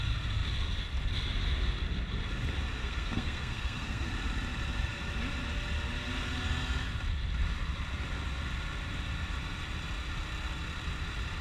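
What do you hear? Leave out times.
Motorcycle engine running steadily while cruising, with wind and road noise.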